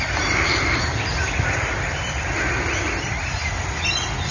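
Outdoor ambience: a steady high-pitched insect chorus over a low rumble.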